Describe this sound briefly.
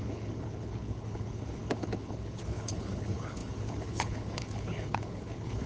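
A steady low mechanical hum with a rumbling haze beneath it and a few small clicks.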